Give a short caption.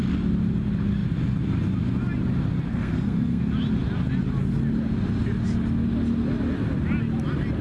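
Steady low rumble of road traffic, trucks and cars, with distant voices from the players mixed in.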